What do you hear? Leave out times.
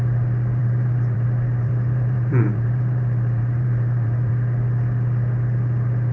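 A steady low hum at an even level.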